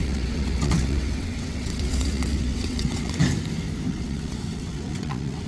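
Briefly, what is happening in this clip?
A motor vehicle's engine running steadily at low revs while a car rolls slowly over dry leaves and brush, with a few sharp cracks of snapping twigs.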